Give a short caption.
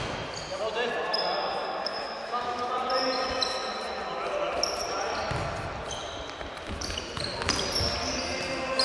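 Futsal ball being kicked and bouncing on a hard indoor court, with players' shouts, all echoing in a large sports hall.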